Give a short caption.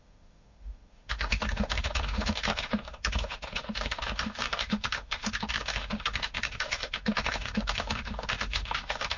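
Gateron Silent Yellow silent linear keyboard switches being pressed.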